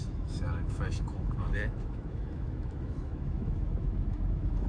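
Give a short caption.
Steady road and engine rumble heard from inside a moving car's cabin while it cruises along a highway.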